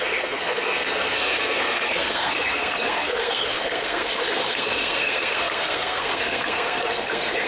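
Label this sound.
running water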